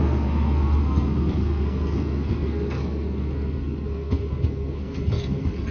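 Passenger train of stainless-steel carriages rolling past, a steady rumble and hum that slowly fades. In the second half come sharp clicks as the wheels cross rail joints.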